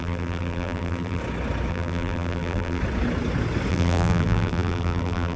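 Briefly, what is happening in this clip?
Highway traffic beside a heavy diesel truck: a low engine running steadily underneath.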